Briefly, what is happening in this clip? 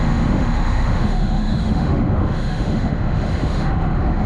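Steady rumble and rush of a fishing boat under way at sea: engine noise mixed with water and wind.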